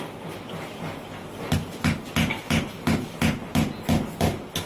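Hammer driving a small nail through a thin wooden strip into a particleboard bed panel: about ten quick, even blows, roughly three a second, starting about one and a half seconds in.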